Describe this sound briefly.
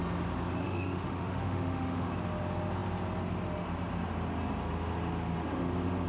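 Heavy diesel engines of mobile cranes running under load during a lift.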